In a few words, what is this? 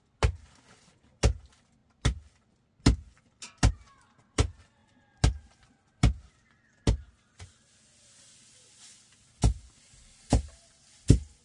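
goat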